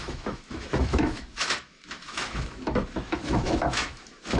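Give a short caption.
Irregular knocks and thunks with crinkling rustles as foil-faced bubble insulation is pulled back and handled against wooden framing while electrical wire is run behind it.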